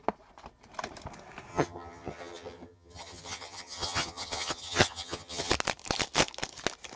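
A few light taps and clicks, then from about three seconds in, a foil trading-card pack crinkling loudly as it is torn open and the cards are pulled out.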